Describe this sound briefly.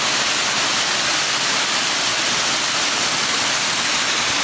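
A few faint taps.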